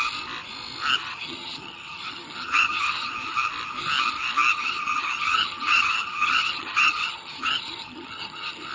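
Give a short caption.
Night chorus of many frogs and toads croaking together after rain, a dense, continuous mass of short overlapping calls.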